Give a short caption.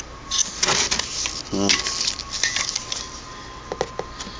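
Handling noise from a Singer PA-style sewing machine motor and a screwdriver being moved about by gloved hands.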